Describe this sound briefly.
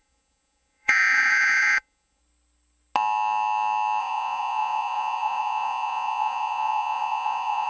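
Emergency Alert System broadcast signal.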